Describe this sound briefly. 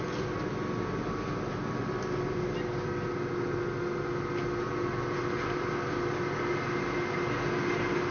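Von Roll MkIII monorail train running along its beam, heard from inside the car: a steady running noise with a constant whine.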